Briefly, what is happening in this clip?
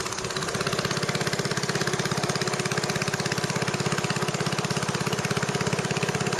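Small boat's engine running steadily at an even speed, a continuous drone with no changes in pitch.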